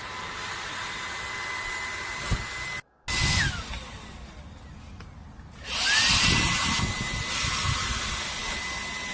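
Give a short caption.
Dibea X10 Plus cordless stick vacuum running with a steady high motor whine over the rush of suction through a small attachment head.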